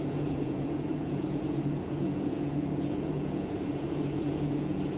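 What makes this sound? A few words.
machinery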